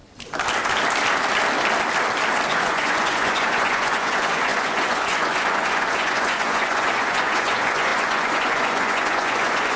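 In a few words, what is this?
applause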